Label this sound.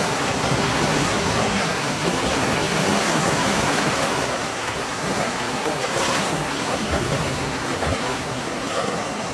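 noise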